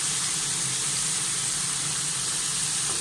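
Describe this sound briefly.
Chicken tikka pieces sizzling steadily in ghee on a hot tawa.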